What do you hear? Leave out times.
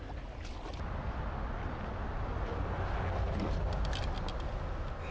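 Shallow creek water running.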